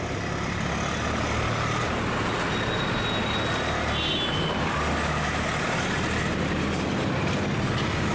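Road traffic: vehicle engines running and passing close by, a steady mix of engine and road noise.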